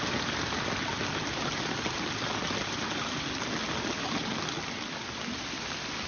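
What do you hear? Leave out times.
Steady rain falling on a wet street, an even hiss with scattered drips.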